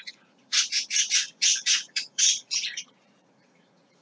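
A bird giving a quick series of about a dozen short, harsh calls, starting just under a second in and stopping at about three seconds.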